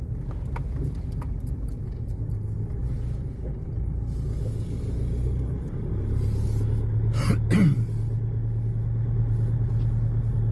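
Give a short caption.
Car interior noise while driving slowly: a steady low engine and tyre rumble on an unpaved road.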